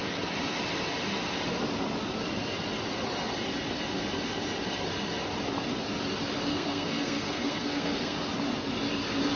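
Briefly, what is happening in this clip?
Band saw of a semi-automatic maxi roll paper cutting machine running, cutting a jumbo roll of tissue paper into maxi rolls: a steady whirring hiss with a faint low hum.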